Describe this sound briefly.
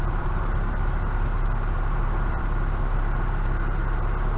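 Narrowboat engine running steadily at slow cruising speed, a low even hum.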